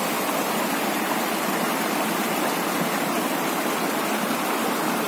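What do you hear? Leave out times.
Water pouring over rocks in small cascades and rushing along a shallow stream: a steady, unbroken splashing rush.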